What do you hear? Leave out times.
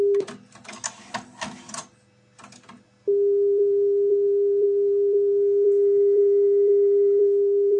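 Steady 400 Hz Dolby level test tone played from a test cassette on a Nakamichi RX-202 deck.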